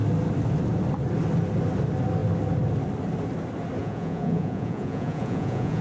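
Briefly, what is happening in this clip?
Vaporetto water bus under way: its engine drones steadily while water rushes past the hull.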